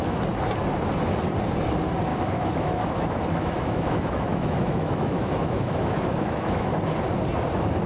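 Osaka Municipal Subway Series 10 train running through the tunnel, heard from inside the car: a steady rumble of wheels on rail and running gear, with a faint high tone.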